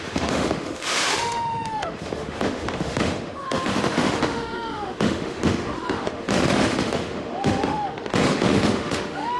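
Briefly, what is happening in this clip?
Fireworks going off: a dense, continuous run of bangs and crackles, with voices calling out in short rising-and-falling shouts between them.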